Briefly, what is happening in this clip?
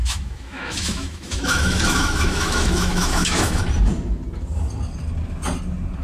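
1986 SamLZ (Samarkand-built) passenger lift car travelling in its shaft.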